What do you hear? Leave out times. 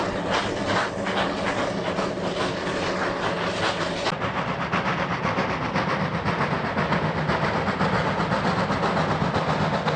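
Steam railway sounds in three scenes. First a steam rotary snowplow working through deep snow.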